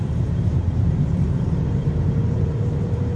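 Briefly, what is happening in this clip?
Scania K340EB coach running on the road, heard from inside the passenger cabin: a steady low drone of engine and road noise.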